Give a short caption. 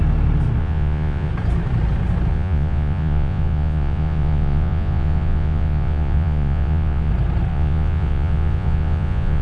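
MAN Lion's City GL articulated bus's engine running under load, its note rising and shifting.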